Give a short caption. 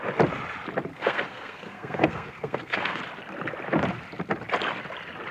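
Sea Scouts whaler rowed fairly fast with three pairs of oars: oar strokes knocking and splashing in a steady, regular rhythm.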